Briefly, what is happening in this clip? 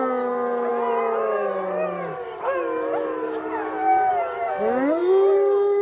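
Wolves howling.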